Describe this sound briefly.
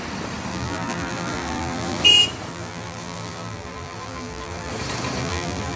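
City traffic noise heard from a moving motorbike, steady rumble of engines and tyres.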